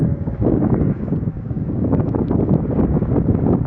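Strong wind buffeting the microphone, a heavy low rumble with scattered crackles that drowns out the siren.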